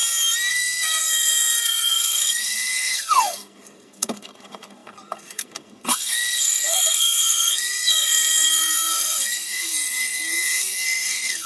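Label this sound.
power tool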